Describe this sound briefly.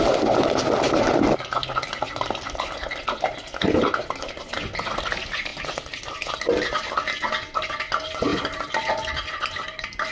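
A metal skimmer scraping and knocking against a stainless steel pot as deep-fried potatoes are lifted out of hot oil.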